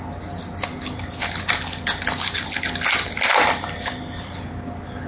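A foil trading-card pack wrapper being torn open and crinkled: a quick series of rustles and rips, the loudest rip about three and a half seconds in.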